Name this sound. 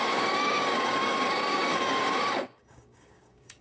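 coffee grinder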